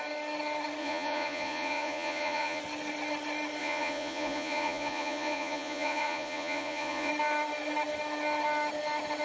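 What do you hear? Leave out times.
CNC router spindle running and carving wood: a steady pitched whine over the rough noise of the bit cutting, even in level throughout.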